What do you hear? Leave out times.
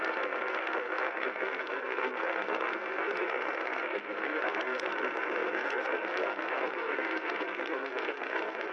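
Steady static hiss from a Kaito Voyager Pro radio tuned to a weather radio station.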